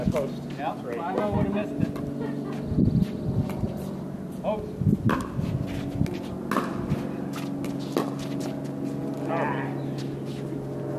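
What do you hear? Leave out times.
Pickleball paddles hitting a hard plastic ball in a rally.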